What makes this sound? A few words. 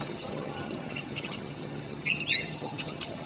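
bird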